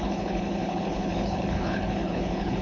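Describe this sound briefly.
A ceiling fan running with a steady low electrical hum.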